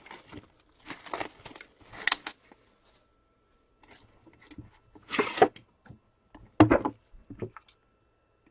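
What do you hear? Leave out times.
Cardboard trading-card box being opened and handled by gloved hands.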